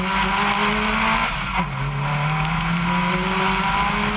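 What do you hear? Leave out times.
Subaru WRX's turbocharged flat-four engine accelerating hard, its pitch climbing through each gear and dropping sharply at each of several upshifts. A steady hiss of tyres running on a gravel road sits underneath.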